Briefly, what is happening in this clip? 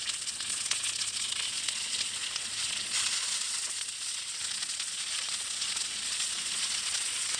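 Fish roe sizzling on a hot rock, a steady crackling hiss.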